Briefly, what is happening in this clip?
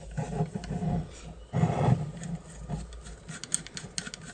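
A screwdriver driving a short screw into a steel garage lock case.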